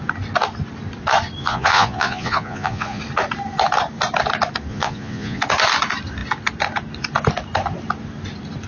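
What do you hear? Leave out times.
Plastic Ivy Cube puzzle being twisted by hand: irregular clicks and clacks of its pieces turning, in scattered clusters with pauses between.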